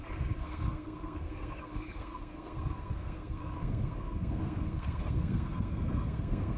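Low, uneven rumble from riding along a paved path, with a faint steady whine underneath.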